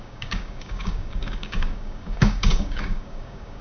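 Computer keyboard keystrokes: a handful of scattered key presses, the loudest two about two and a half seconds in, then a short pause.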